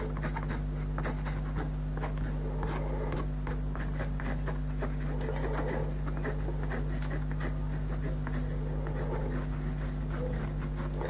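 Knitting needle tip tapping and scratching on wet watercolour paper in quick, irregular little ticks as it drags paint out into fine strokes, over a steady low electrical hum.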